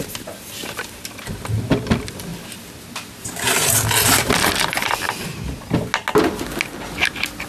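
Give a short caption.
Wire whisk scraping and clinking against a stainless steel bowl while whisking egg yolk and milk, in uneven spells.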